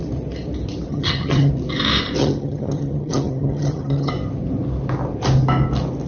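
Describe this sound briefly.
Hands squishing and kneading clear slime mixed with plastic beads, sprinkles and glitter: faint, irregular sticky crackles and small clicks.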